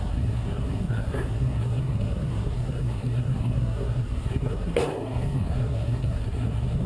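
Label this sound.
car engine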